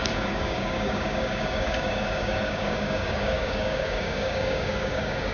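Steady whirring hum of a kitchen appliance's fan running, with a few faint light clicks over it.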